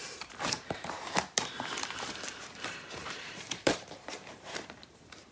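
Photocards and plastic binder sleeves being handled: faint rustling with a few light clicks and taps.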